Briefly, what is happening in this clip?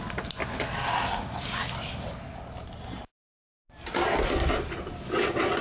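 Fingerboard clicking and clacking as it is ridden and flipped across a wooden floor and onto toy ramps.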